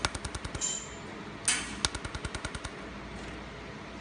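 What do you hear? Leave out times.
Handheld laser welder spot-welding steel square tube in pulsed mode.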